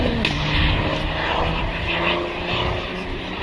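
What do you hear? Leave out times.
Steady motor hum of several pitches that slowly fades.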